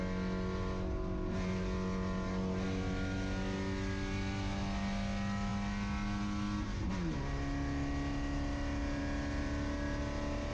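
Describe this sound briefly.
Race car engine heard from inside the car, pulling hard under full throttle with its pitch climbing steadily through each gear.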